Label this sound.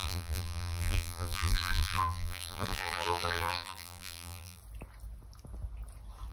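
bathwater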